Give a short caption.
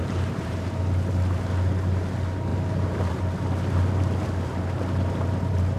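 Outboard motor of a small boat running steadily at speed, a low hum with a few steady higher tones, over the rush of the wake and wind buffeting the microphone.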